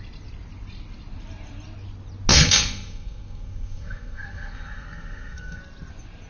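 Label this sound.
air rifle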